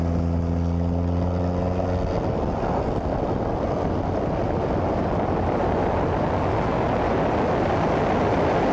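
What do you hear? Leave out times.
Pitts S-1S aerobatic biplane's engine and propeller in flight, with heavy air noise across the wing-mounted microphone.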